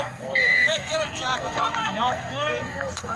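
Voices calling out across a youth rugby pitch, with a short, steady referee's whistle blast about half a second in.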